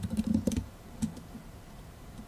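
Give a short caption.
Typing on a computer keyboard: quick runs of key clicks in three bursts, with short pauses between them, as terminal commands are entered.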